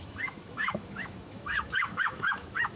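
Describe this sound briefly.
A flock of domestic ducks quacking in quick runs of short, repeated calls, several clusters of a few to about eight quacks each, with pauses between runs.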